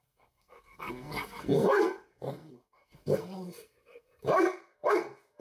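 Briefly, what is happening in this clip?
Cane Corso dogs play-fighting, barking.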